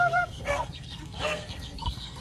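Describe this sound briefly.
Chickens clucking.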